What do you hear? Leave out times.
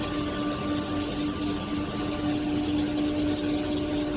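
Wood CNC router spindles running while cutting board panels: a steady high whine over a rushing noise.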